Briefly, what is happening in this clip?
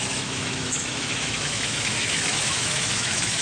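Hot cooking oil sizzling and bubbling in a wok as beaten egg fries and is rolled onto a bamboo skewer into telur gulung (rolled egg). A steady hiss over a low rumble.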